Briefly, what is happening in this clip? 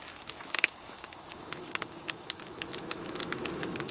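Campfire of damp kindling and wet bark crackling with frequent sharp pops.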